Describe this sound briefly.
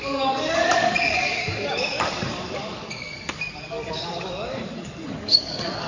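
Badminton rackets striking a shuttlecock during doubles play, sharp hits at irregular intervals, echoing in a large hall, with voices mixed in.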